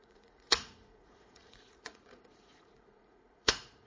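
Click-type torque wrench breaking over twice, two sharp clicks about three seconds apart, signalling that the banjo bolt has reached its set torque of 15 newton-metres.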